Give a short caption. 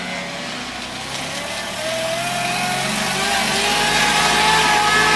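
Vintage Morris car's engine running as the car drives through a shallow ford, the wheels swishing through the water.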